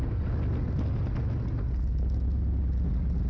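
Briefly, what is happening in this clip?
Harley-Davidson Milwaukee-Eight V-twin exhaust note through 4.5-inch Magnaflow Hitman slip-on mufflers, accelerating on the road.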